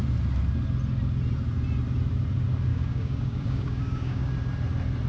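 Off-road 4x4 engine idling, a steady low rumble.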